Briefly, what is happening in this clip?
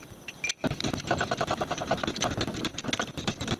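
Hydraulic bottle jack being pumped by hand in three bursts of rapid clicking and knocking, pressing on a tyre sidewall to break the bead, with single knocks between the bursts.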